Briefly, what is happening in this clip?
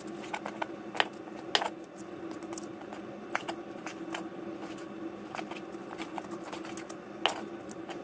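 Kitchen prep handling sounds: scattered clicks and light knocks of utensils and seasoning containers over a steady hum.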